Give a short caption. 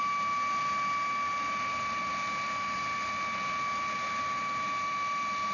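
De Havilland Vampire T.11's Goblin turbojet running steadily on the ground: a constant high-pitched whine over a rushing hiss.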